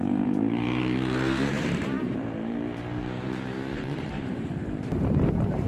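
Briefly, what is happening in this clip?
A vehicle engine running.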